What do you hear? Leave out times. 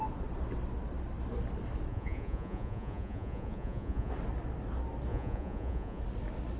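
City street ambience: a steady low rumble of traffic with faint murmur of passers-by.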